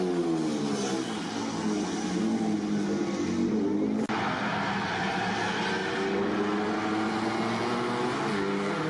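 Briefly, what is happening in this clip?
Racing motorcycle engines revving hard as the bikes accelerate past, the pitch climbing and dropping again and again with each gear change and as the bikes come and go.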